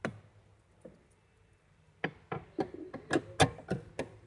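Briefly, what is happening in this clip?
Sharp knocks and clicks of a metal rod and its fittings being worked into a car seat back while an armrest is fitted. They come in three irregular clusters.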